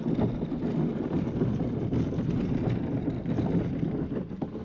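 A plastic Lifetime Yukon Angler sit-on-top kayak dragged over gravel on its keel wheel: continuous crunching and scraping of stones under the wheel and hull. The wheel is clogging with gravel, which the owner says jams in the hollows on each side of the wheel.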